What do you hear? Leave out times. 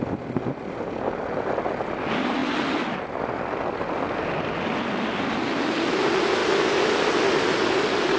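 Paramotor engine and propeller running in flight, heard under heavy wind rush on the microphone that swells and fades several times.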